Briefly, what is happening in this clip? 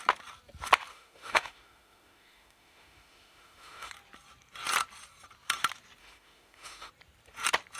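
A boti blade, a curved knife fixed on a wooden base, crunching through the hard spines and bony head of a large aar catfish. The crunches are sharp and irregular.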